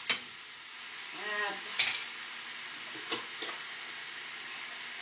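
Chicken pieces and sliced onion sizzling steadily in a metal wok over a gas flame, with a few sharp clicks of a utensil against the pan: two near the start, one about one and a half seconds in, and two more a little later.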